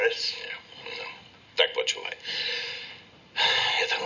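Men's voices speaking indistinctly, with a louder stretch near the end.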